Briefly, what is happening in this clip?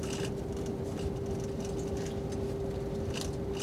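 Cabin noise of a JR double-decker highway bus cruising on an expressway: a steady drone of engine and tyres with a steady hum, and scattered light rattles and ticks from the interior.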